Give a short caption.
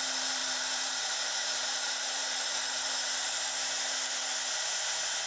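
A CNC router spindle running at high speed with a steady high whine, its small engraving bit cutting a shallow line into the board.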